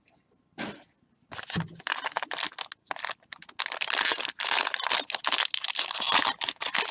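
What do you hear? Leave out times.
Foil wrapper of a 2015 Playbook football card pack being torn open and crinkled by gloved hands.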